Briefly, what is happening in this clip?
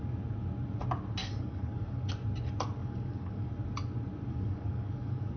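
Clinks and taps of a utensil against a glass bowl and a stainless steel pan as udon noodles and fish cake go into the broth, over a steady low kitchen hum.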